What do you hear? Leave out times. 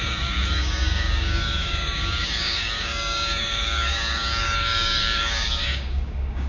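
A few sharp clicks.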